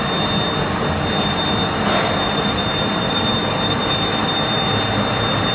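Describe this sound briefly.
Schaerer UD 532 CNC lathe running with a long steel shaft set up in it: a steady machine noise with a thin, steady high whine over it.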